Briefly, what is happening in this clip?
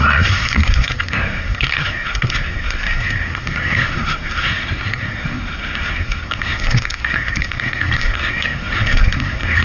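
Mountain bike freewheeling fast down a wet paved road, heard from a helmet camera: steady tyre hiss and low rumble, broken by frequent sharp rattles and knocks over bumps.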